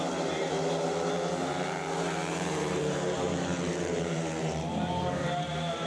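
Several speedway motorcycles racing, their 500 cc single-cylinder methanol engines running hard at full throttle. Several engine notes overlap and rise and fall in pitch as the bikes sweep through the bends.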